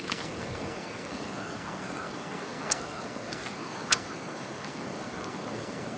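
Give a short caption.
Shallow water lapping and trickling at the shoreline.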